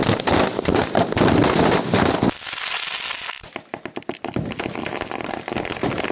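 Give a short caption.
A mixed pile of Diwali firecrackers (bidi bombs, sutli bombs, mini bullet bombs, pop-up and bijli crackers) going off in a rapid, dense string of bangs and crackles.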